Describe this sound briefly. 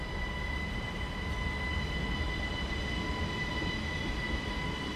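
SNCB AM08 Desiro electric multiple unit running past on the far track: a low rail rumble under a steady high electric whine made of several tones together.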